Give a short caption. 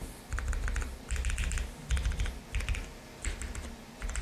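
Typing on a custom mechanical keyboard with lubed, filmed Hyperglide Cherry MX Brown tactile switches in a full aluminium plate, o-ring gasket mount, and GMK keycaps.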